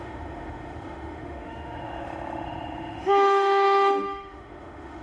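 CC 201 diesel-electric locomotive idling, then one loud horn blast about three seconds in, lasting about a second, which signals the train's departure.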